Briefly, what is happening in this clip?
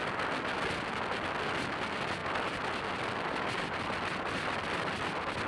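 Steady rush of wind over the camera microphone on a motorcycle riding at road speed, with the motorcycle's engine and tyre noise underneath.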